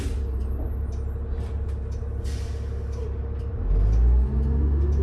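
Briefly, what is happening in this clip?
Cabin sound of a 2007 New Flyer D40LF diesel transit bus under way.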